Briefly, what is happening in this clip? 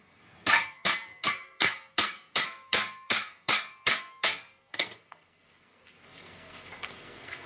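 Hammer blows on the metal end cap of a motorcycle muffler, setting rivets: a few separate strikes.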